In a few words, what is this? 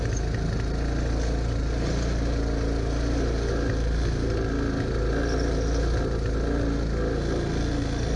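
ATV engine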